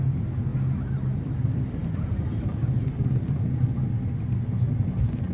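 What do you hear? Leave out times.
Steady low engine and road rumble heard inside the cabin of a vehicle moving along an expressway, with a constant low drone and a few faint ticks and rattles.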